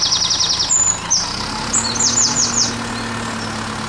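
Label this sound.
bird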